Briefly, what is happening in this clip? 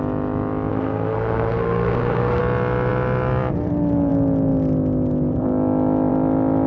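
KTM 890 Duke R's 889 cc parallel-twin engine pulling hard at speed. Its pitch climbs and drops again and again as the throttle opens and closes, with a few abrupt breaks in the note.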